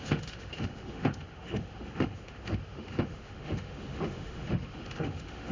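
Regular short thumps, about two a second, over a steady rushing noise of wind and rain.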